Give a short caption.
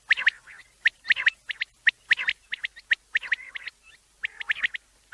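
Quail calling.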